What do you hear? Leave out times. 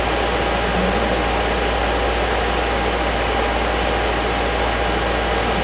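Steady whirring hum of cooling fans and electrical equipment, with a faint constant whine.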